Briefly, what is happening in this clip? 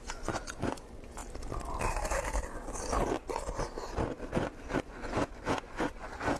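Close-miked biting and chewing of compacted shaved ice soaked in passion fruit juice: a long, rapid run of crisp crunches, bite after bite.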